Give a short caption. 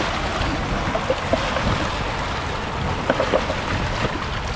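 Strong wind buffeting the microphone with a steady low rumble, over choppy sea waves washing against a rocky shore.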